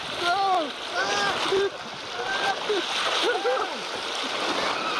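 Water rushing and splashing down a water slide under the sliding riders, with high, short yells and whoops from the riders over it throughout.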